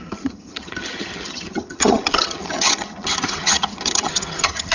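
Irregular metallic clicks and knocks of hand tools and parts as the intake plenum is worked loose from a BMW S50B32 engine, with a sharper knock about two seconds in.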